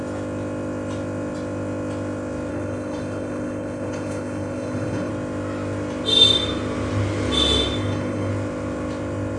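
Steady low electrical hum of room tone. A little past halfway come two short rustles, which sound like the phone being handled.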